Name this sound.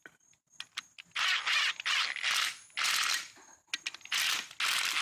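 impact driver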